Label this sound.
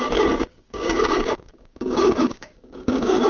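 coping saw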